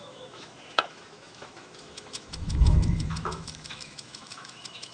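Food-prep handling at an earthenware mixing bowl of flour, with a single click about half a second in and a deep thump about two seconds in. After the thump comes a run of light, rapid ticks as granulated sugar is poured from a small plastic cup into the bowl.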